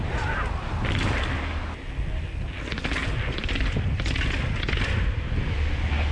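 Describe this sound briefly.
Wind buffeting the microphone of a camera on a moving mountain bike, with scattered knocks and rattles from the bike rolling over rough ground.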